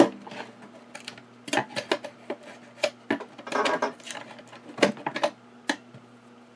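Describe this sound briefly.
Slim steel tool clicking, tapping and scraping against a metal latch plate and its rivets as they are pried up from a wooden case.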